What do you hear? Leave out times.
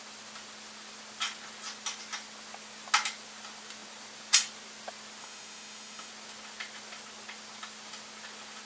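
Scattered small clicks and taps from hands working with small parts and wires on a 3D printer's frame, at irregular intervals. A faint steady low hum runs underneath.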